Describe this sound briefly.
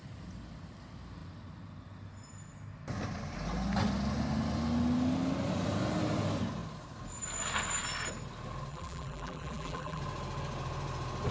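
Side-loading garbage truck's diesel engine revving up and down as it drives along the road.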